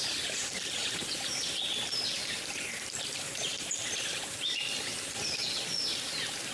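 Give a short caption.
Many short, high chirps from a group of small forest birds, often falling in pitch and coming close together, over a steady hiss of running water.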